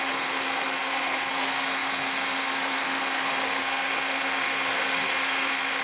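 Electric heat gun blowing steadily with a constant low hum, heating a thin wood strip so it softens and bends more easily.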